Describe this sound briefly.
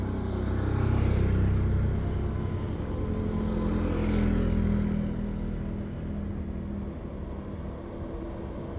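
Motor vehicles passing by on the road one after another.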